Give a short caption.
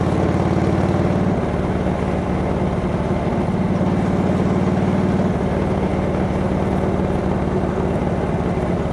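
1943 Harley-Davidson WLC's 45-cubic-inch flathead V-twin engine running steadily on the road, heard from the rider's seat, its pitch shifting a few times as the revs change.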